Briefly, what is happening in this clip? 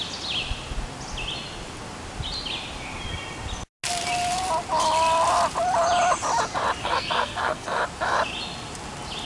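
Wild songbirds chirping with short, repeated high notes.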